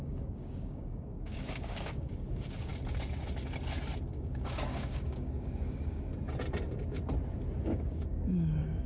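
Steady low rumble of a car's engine heard inside the cabin, with several short bursts of hiss in the middle and a sharp click about seven seconds in. Near the end comes a brief hummed "mm".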